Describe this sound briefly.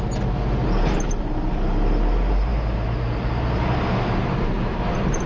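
Farm tractor engine running with a steady low drone.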